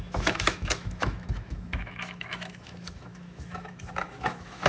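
A stirring utensil clinking and tapping against a stainless steel mixing bowl as batter is mixed: irregular sharp clinks a few times a second, with a louder one near the end.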